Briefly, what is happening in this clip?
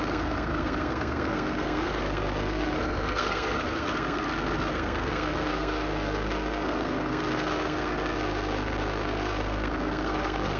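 Ariens riding mower's engine running steadily and very loud, heard close up from the mower deck as it mows through tall grass.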